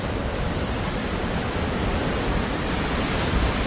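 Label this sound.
wind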